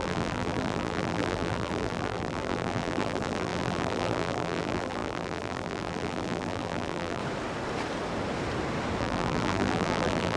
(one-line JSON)
{"title": "Frontera, Santa Cruz de Tenerife, España - Rugidos y susurros Atlánticos", "date": "2012-08-19 11:30:00", "description": "This recording was made in a place named El Charco Azul. Up in an artificial wall that limits the pool and the ocean. In that pools the local artisan live some time the winker to soft it before manipulate. Whith that soft winker they make different useful objects as baskets o big saddlebags used in agriculture.", "latitude": "27.76", "longitude": "-18.04", "altitude": "19", "timezone": "Atlantic/Canary"}